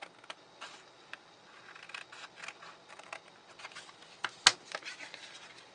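Scissors snipping through cardstock in a series of short, quiet cuts, with the card rustling as it is handled. One sharp, loud knock comes about three-quarters of the way in.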